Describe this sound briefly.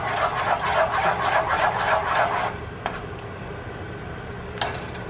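Silicone spatula stirring thick cheese sauce in a saucepan: quick, wet scraping strokes against the pot in two bouts.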